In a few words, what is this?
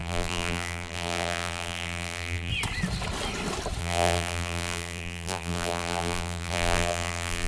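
water splashing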